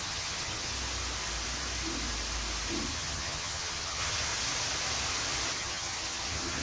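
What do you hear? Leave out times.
Steady, loud hiss of compressed air blowing through the torch of a Hypertherm Powermax 45 plasma cutter with no arc lit.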